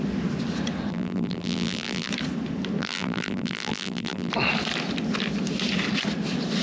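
A foil boil-in-the-bag meal pouch crinkling and tearing as it is cut open with a knife. It makes a run of irregular crackly rustles that begin about one and a half seconds in and are busiest in the middle.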